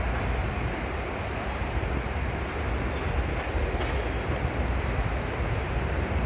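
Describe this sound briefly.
Steady outdoor background rumble with a few faint, high bird chirps.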